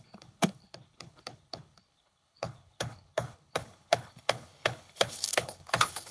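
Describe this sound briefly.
Claw hammer nailing a thin MDF sheet onto a wooden pallet frame.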